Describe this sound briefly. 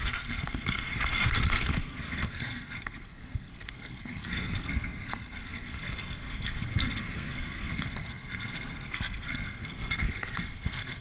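Skis swishing and scraping through snow on a fast downhill run, with wind rushing over the microphone and irregular sharp knocks.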